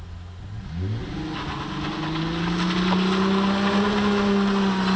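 Holden Commodore ute's engine idling, then revving up about a second in and held at high revs as it does a skid, with a hiss of tyre noise over the engine.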